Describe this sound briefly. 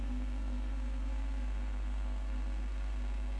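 A steady low electrical hum with several constant tones above it, unchanging throughout, with a couple of faint ticks.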